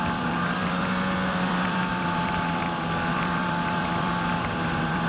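Snowmobile engine running at a steady cruising speed, its pitch rising and falling slightly.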